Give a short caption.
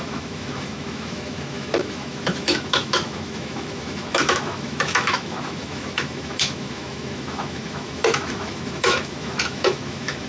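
Metal teaspoon clinking and tapping against the blender jar while stirring peaches and honey: sharp clinks in small clusters.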